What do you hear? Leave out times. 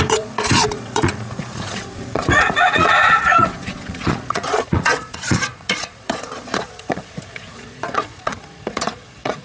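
Food being stirred in a sizzling pan, the utensil clicking and scraping against it again and again.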